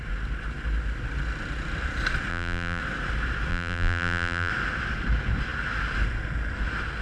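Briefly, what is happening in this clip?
Dirt bike engine running under way on a rough track, with wind buffeting a helmet-mounted camera's microphone.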